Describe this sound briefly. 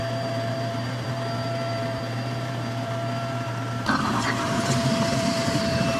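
A few light clicks and taps.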